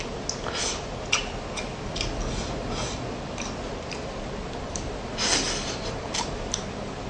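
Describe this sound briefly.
Close-up mouth sounds of eating mackerel curry by hand: a scatter of soft, wet clicks and smacks as the flesh is chewed and sucked off the fish bones.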